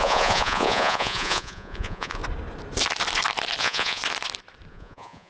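Car tyre rolling slowly over small objects on rough asphalt and crushing them: dense crackling and crunching in two spells, the second starting about three seconds in.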